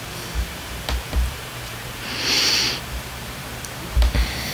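A faint, single breath, a soft hiss lasting under a second midway, with a few sharp clicks of a computer mouse before and after it over a low steady hum.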